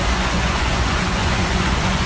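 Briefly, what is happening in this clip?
Water rushing steadily out of water slide tubes and splashing down the open slide runouts, a constant loud rush.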